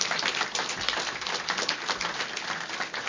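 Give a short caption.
Audience applauding.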